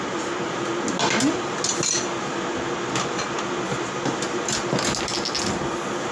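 Metal cooking utensil clinking and scraping against a pan in a few short clatters while ingredients are stirred.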